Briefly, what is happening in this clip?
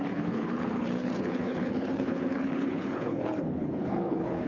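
Several Stadium Super Trucks' V8 racing engines running hard together, their pitch rising and falling as they rev through gear changes and corners.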